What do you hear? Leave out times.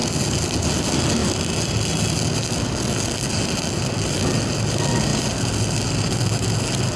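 MIG welding arc from a Sasuke 200 Pro mini MIG welder laying a continuous bead on thin-walled steel box tubing. It gives a steady sizzle with fine crackles all through.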